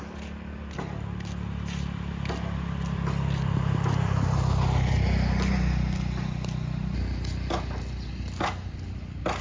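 A motor vehicle passes on the road, its engine hum and tyre hiss swelling to a peak about four and a half seconds in and then fading. Footsteps on pavement tick about once a second throughout.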